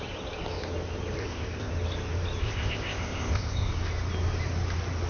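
Outdoor ambience: a steady low wind rumble on the microphone, with a few faint short bird chirps.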